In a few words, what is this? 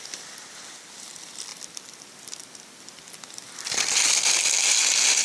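dry leaves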